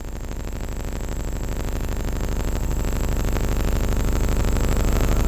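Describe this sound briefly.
Buzzing, droning soundtrack noise with a fast, even pulse and a thin high whine, fading in and growing steadily louder.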